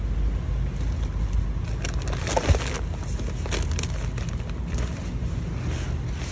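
Plastic food packaging and the fabric of an insulated cooler bag rustling and crinkling as groceries are packed in, with a sharper crackle about two and a half seconds in, over a steady low rumble.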